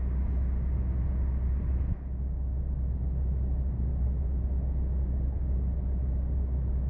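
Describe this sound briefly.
Steady low rumble of a heavy truck.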